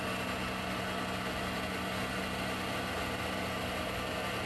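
Wood lathe running at steady speed, its motor giving an even hum with the spindle turning a small cocobolo piece on a faceplate.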